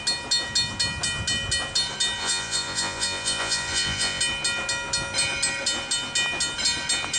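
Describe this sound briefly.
ALCo-built 2-8-2 Mikado steam locomotive No. 40 drawing closer, its exhaust beating in a fast, even rhythm.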